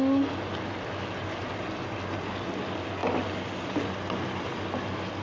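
Chicken simmering in tomato sauce in a nonstick frying pan, a steady soft hiss, with a few light knocks of a wooden spatula against the pan a few seconds in as it is stirred.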